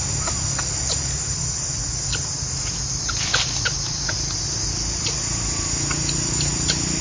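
Forest background: a steady high-pitched insect drone over a low rumble, with scattered faint clicks. A short rising call starts near the end.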